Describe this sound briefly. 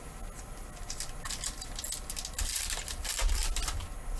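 A foil Pokémon booster pack wrapper is being torn open and crinkled, with the cards rustling against each other.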